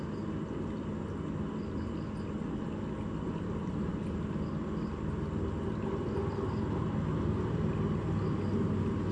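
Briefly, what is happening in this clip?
Aquarium pump running.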